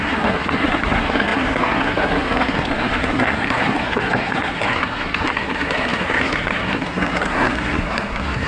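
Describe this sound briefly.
Mountain bike riding over a gravel track: tyres crunching and crackling over loose stones, mixed with a steady rush of wind on the mic.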